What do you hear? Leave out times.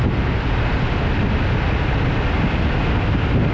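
Steady, loud rumble of a vehicle in motion, with a faint high whine that wavers in pitch.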